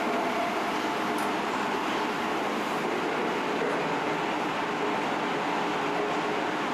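A Yokohama Municipal Subway Blue Line 4000 series train, heard from inside the car as it runs after moving off: a steady rumble of wheels and running gear, with faint whining tones from the drive.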